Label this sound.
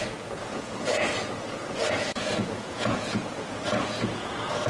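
knife chopping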